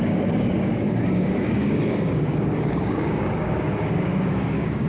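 A field of street stock race cars running at racing speed, many engines blending into one loud, steady din.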